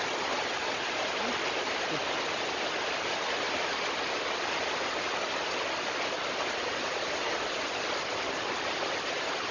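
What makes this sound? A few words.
rain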